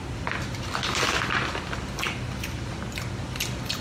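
A person chewing a pinch of shredded vegan cheddar-style cheese: faint mouth sounds with scattered small clicks, a few of them bunched together about a second in.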